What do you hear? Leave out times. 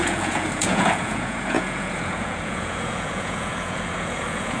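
Backhoe loader bucket crushing and snapping roadside brush and branches.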